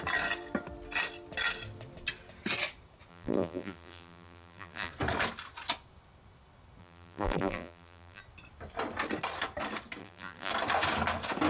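Scattered knocks, clinks and scrapes of hand stone-and-concrete work, with a longer run of scraping near the end.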